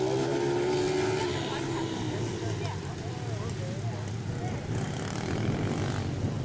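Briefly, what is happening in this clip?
Several small dirt-bike engines racing around a dirt flat track, their pitch rising and falling again and again as the riders throttle through the corners.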